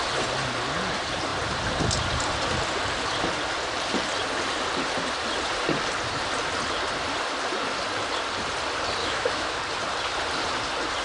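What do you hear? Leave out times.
Steady, even rushing of flowing water, like a stream, unbroken throughout.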